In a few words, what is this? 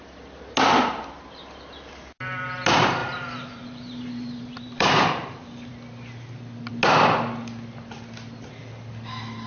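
axe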